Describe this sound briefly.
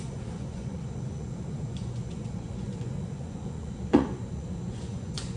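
Steady low hum of café machinery, with plastic cups being handled.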